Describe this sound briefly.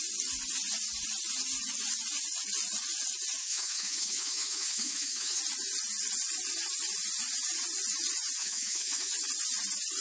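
Marinated beef steak slices frying in hot oil in a nonstick pan, a loud, steady sizzle.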